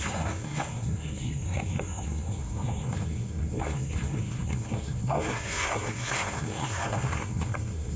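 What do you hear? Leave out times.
Shallow water splashing and sloshing in irregular bursts as a person wades through a flooded paddy field and works a gill net into the water, over a steady low wind rumble on the microphone.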